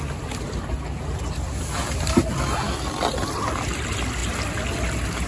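Wind buffeting the microphone as a Buccaneer 18 sailboat runs under spinnaker, with water rushing and splashing along the hull. There is a brief thump about two seconds in.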